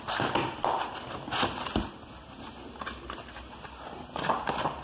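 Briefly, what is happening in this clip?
Books being handled.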